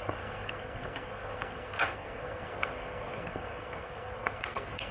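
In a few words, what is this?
plastic case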